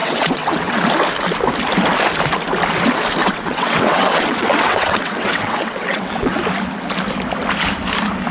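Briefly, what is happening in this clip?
A person and a Brittany dog wading through a shallow, pebbly stream, water splashing and sloshing with each step.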